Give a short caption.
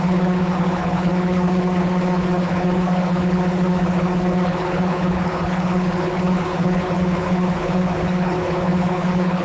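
Quadcopter drone's motors and propellers running in flight, heard close up from a camera mounted on the drone: a loud, steady hum with one strong low pitch and several fainter higher tones above it.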